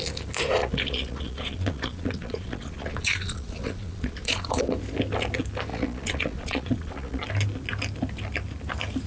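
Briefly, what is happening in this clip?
Close-miked eating sounds of a person chewing mango cake with whipped cream: frequent short mouth clicks and smacks, over a faint steady low hum.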